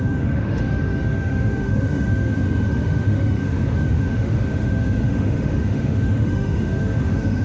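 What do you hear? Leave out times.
Steady cabin roar inside a Boeing 737-700 on its landing approach, from its CFM56-7B jet engines and the rush of air past the fuselage, with a thin, steady whine held throughout.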